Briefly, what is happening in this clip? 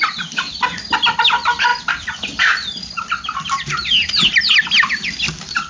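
A flock of chickens clucking and calling, with many short calls and frequent sharp taps and knocks among them.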